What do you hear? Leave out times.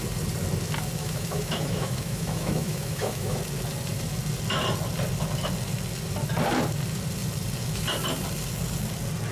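Breaded wagyu beef cutlet (gyukatsu) searing on a hot black cooking plate: a steady sizzle with frequent small pops and crackles of spitting fat.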